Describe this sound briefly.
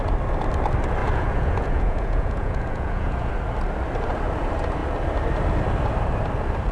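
Honda Vario 125 scooter's single-cylinder engine running at low speed, with wind rushing over the camera microphone.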